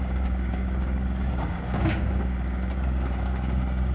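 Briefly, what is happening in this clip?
Komatsu PC20-7 mini excavator's diesel engine running steadily while its hydraulics work the boom, arm and swing.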